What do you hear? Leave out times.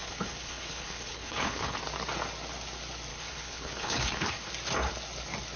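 Stir fry sizzling steadily in a frying pan, with occasional knocks and scrapes as it is stirred.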